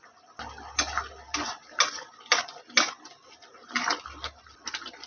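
Mustard gravy boiling in a kadai around fried fish, thick bubbles popping in faint clicks about two a second.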